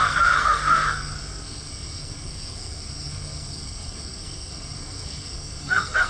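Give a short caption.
Crows cawing in three bouts of rapid, harsh calls.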